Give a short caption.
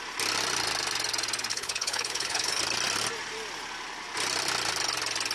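Powertrac 434 DS tractor's three-cylinder diesel engine labouring under load as it pulls a heavily loaded sand trailer through soft sand.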